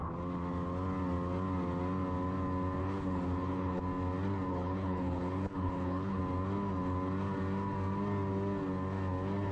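Snowmobile engine running at a fairly steady speed while the sled rides along, heard from on board, its pitch wavering slightly up and down.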